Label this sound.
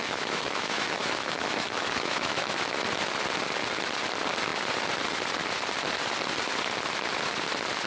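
rain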